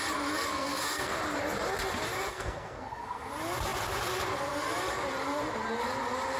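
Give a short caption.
Drift cars' engines revving hard, their pitch repeatedly climbing and dropping, with tyres screeching as the cars slide sideways in continuous drifts.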